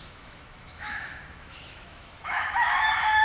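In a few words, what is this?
rooster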